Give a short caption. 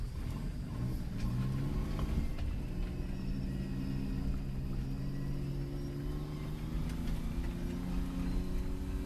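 Car engine running while driving on a dirt track, over a heavy steady rumble of road and wind noise.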